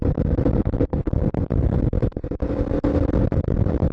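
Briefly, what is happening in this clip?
Superbike engine running at a steady cruise, an even hum that holds pitch, under loud wind buffeting on the helmet-mounted microphone.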